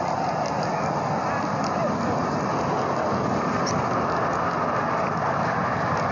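Steam venting from a fumarole: a steady rushing sound that grows slightly louder over the few seconds.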